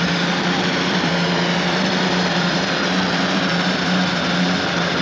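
Super stock pulling tractor's turbocharged diesel engine running flat out at a steady pitch under the load of the sled, with the rear tyres spinning.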